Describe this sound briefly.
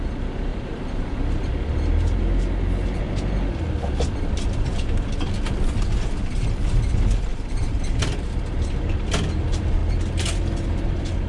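Steady low rumble of a Fiat Ducato campervan's diesel engine and road noise, heard from inside the cab while driving.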